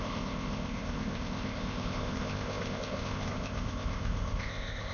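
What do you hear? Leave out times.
The eight-cylinder International diesel engine of a 1977 International 1750 dump truck runs steadily at low revs while the truck drives slowly.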